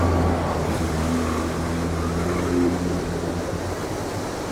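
Stock Lada Niva's 70-hp engine running under load as the car churns through a deep mud puddle, its tyres throwing mud and muddy water. The engine note stays steady, with slight rises and falls in pitch.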